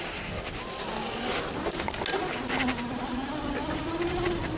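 Electric bike motor whining with a buzzing hum while riding, over wind rumble on the microphone, with a sharp click a little past two seconds in.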